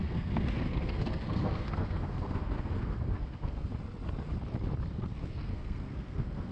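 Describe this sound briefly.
Wind buffeting the action camera's microphone during a fast mountain-bike descent: a steady loud rumble, with the electric mountain bike's tyres and frame rattling over a rough rocky and dirt track.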